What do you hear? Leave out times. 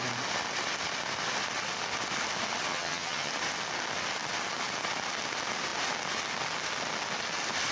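Heavy tropical downpour: a steady, loud hiss of rain, with drops striking the fabric of an umbrella held just overhead.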